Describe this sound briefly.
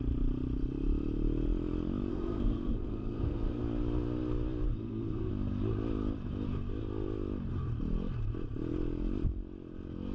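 WPB 160R pit bike's 160cc four-stroke single-cylinder engine running under load as the bike is ridden.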